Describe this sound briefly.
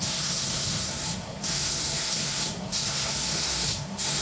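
Automatic spray-painting machine's spray guns hissing as they coat cabinet doors.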